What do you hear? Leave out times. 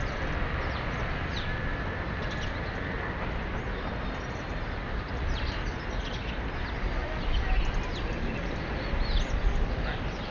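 Outdoor ambience: many small birds chirping in short calls, over a steady low rumble.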